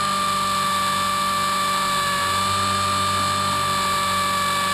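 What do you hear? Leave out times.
Onboard sound of a T-Rex 450-clone RC helicopter in flight: the electric motor, gears and rotor make a steady high whine.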